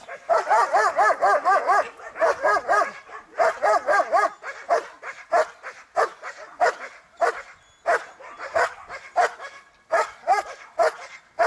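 German shepherd dog barking repeatedly and insistently at a helper hidden in a training blind: the hold-and-bark (bark-out) exercise of protection training. The barks come in quick runs of about four a second at first, then as more spaced single barks.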